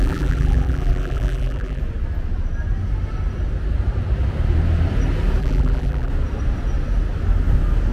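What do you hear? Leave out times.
City street traffic: a steady rumble of car and bus engines.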